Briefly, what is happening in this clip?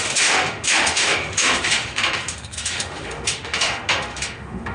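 A run of irregular metal clanks, knocks and rattles from a steel-framed expanded-metal trailer tailgate as it is held upright and worked on at its hinge.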